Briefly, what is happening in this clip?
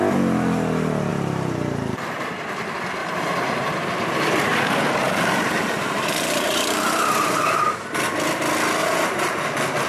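Go-kart engine running while the kart drives, revving up and easing off several times with its pitch climbing and falling.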